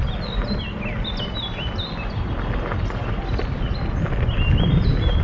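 A songbird singing a run of short, high whistled notes, many of them stepping down in pitch, over a steady low rumble.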